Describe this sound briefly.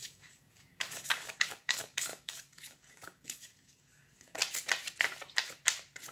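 A deck of oracle cards shuffled by hand, cards slapping and sliding against each other in quick runs of clicks. It comes in three bursts with short pauses between.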